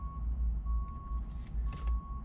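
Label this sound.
car chime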